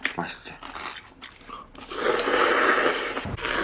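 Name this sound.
noodle slurping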